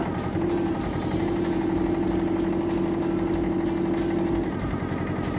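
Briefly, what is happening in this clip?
Yanmar SV08 mini excavator running, its engine and hydraulics working as the boom, arm and bucket are moved.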